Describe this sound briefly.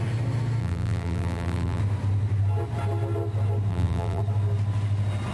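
Diesel freight train passing close by.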